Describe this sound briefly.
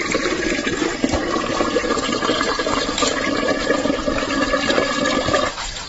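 Spring water pouring from a spout and splashing into a steel pot and onto wet stone while cookware is washed under it.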